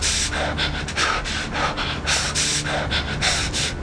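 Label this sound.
breathing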